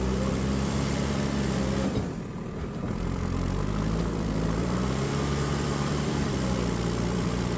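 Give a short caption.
JCB 3DX backhoe loader's diesel engine working under load, revving up and easing back again and again as the front loader bucket pushes soil.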